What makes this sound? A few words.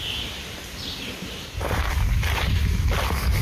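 footsteps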